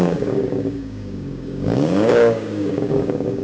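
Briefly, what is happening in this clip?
Volkswagen Golf GTI engine and exhaust being revved while stationary.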